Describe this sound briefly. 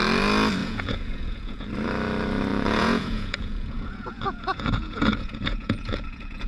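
Can-Am Outlander 850 ATV's V-twin engine being ridden hard, revving up and easing off again and again.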